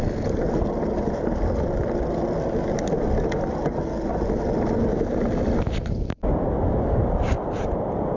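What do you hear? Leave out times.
Wind rushing over the camera and the rumble of mountain bike tyres rolling down a rough dirt and gravel trail.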